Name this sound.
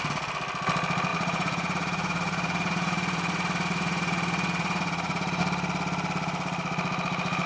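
motorcycle engine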